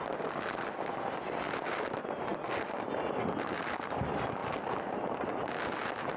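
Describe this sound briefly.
Many fireworks rockets and firecrackers going off at once, a continuous run of bangs and crackles with no pause.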